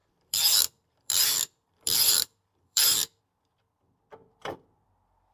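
Socket ratchet wrench clicking in five short strokes, about one every three-quarters of a second, undoing the top swivel pin bolts on a Land Rover Series 2 front axle swivel housing, so the shims under the pin can be taken out to set the preload. Two light clicks follow about four seconds in.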